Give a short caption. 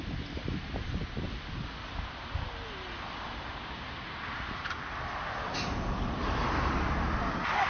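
Road traffic running past on a bridge, with wind buffeting the microphone.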